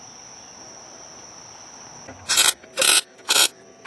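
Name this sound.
hand tool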